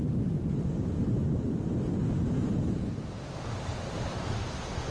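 Ocean surf washing and breaking against the cliff base below, with wind buffeting the microphone. About three seconds in, the low rumble eases and a brighter hiss of breaking white water rises.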